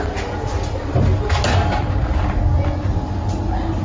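Elevator car descending, its ride giving a steady low hum, with a short clatter of clicks about one and a half seconds in.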